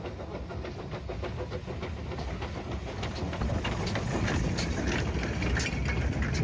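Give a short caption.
A narrow-gauge steam locomotive and its short train rolling past close by, with a low rumble that grows louder as it nears.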